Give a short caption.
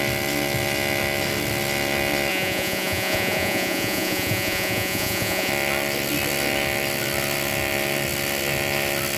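AC TIG welding arc on aluminium, burning steadily with an even buzzing hum while the bead is run and filler rod is fed in.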